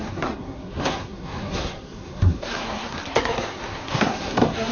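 Soft rustling of clothing with scattered small clicks and knocks as a child's padded coat is pulled on and fastened.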